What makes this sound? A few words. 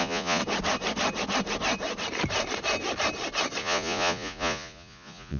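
hand saw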